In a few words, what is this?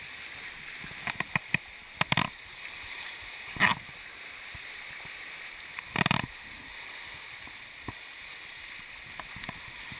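river water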